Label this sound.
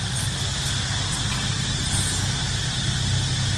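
insects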